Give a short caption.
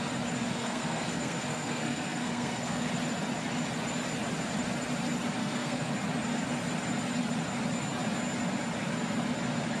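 Sikorsky VH-3D Sea King presidential helicopter running on the ground, a steady rush of turbine noise with a thin high whine.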